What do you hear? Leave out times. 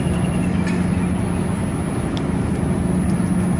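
A cat eating wet food from a metal bowl, with faint ticks of licking and chewing, over a steady low mechanical hum.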